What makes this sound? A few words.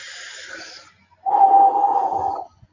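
breathing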